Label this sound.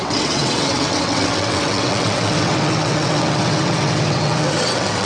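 skid steer engine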